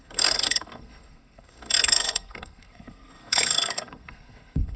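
Socket ratchet wrench tightening a U-bolt nut by hand. It gives four bursts of rapid ratchet clicking, about one every second and a half, with a soft knock just before the last one.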